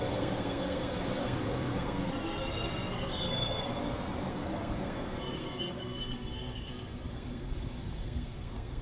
Tongluo Station, 苗栗縣銅鑼鄉 - In the station platform
In the station platform, Train arrived